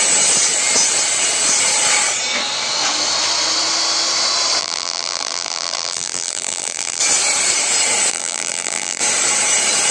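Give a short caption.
Portable table saw ripping an old pressure-treated board lengthwise: the motor's whine and the blade cutting through wood run continuously.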